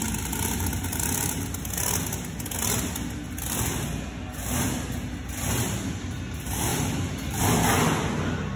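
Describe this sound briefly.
Monster truck engine running and revving in an indoor arena, the noise rising and falling.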